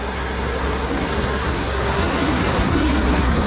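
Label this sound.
ocean surf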